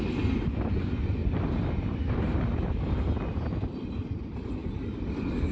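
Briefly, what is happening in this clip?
Union Pacific intermodal train's double-stack container well cars rolling past: a steady rumble and clatter of steel wheels on the rails.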